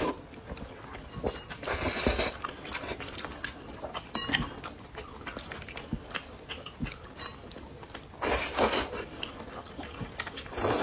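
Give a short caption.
Eggplant noodles being slurped and chewed close to the microphone.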